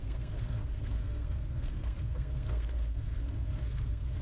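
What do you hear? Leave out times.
Mountain bike riding over a dirt trail: a steady heavy rumble of wind and vibration on the microphone, with frequent small clicks and rattles from the bike jolting over the bumps.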